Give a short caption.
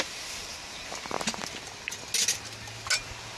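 Tea glasses clinking against a plastic tray and teapot as tea is poured and served, a handful of sharp separate clinks over a low steady hum.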